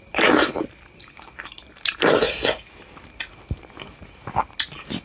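Close-up eating sounds of rice and dal eaten by hand: chewing and fingers working the rice, with two louder noisy sounds about half a second in and around two seconds in, then a few small clicks.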